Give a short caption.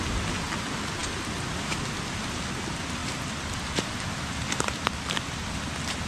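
Heavy rain falling steadily, with scattered sharp taps of individual drops landing close by.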